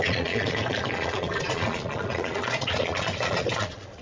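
Thick gram-flour and jaggery solution poured from an aluminium pot into a plastic drum: a steady splashing pour that stops about four seconds in.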